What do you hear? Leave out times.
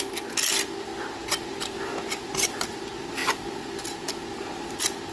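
A putty knife spreading two-part panel adhesive onto a sheet-metal patch panel: scattered light scrapes and short clicks of metal on metal.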